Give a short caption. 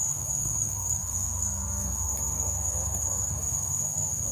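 Night insects, crickets, trilling in one steady high unbroken tone, over a steady low rumble.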